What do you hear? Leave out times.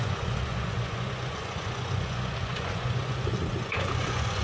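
Caterpillar 355 telehandler's diesel engine running at idle.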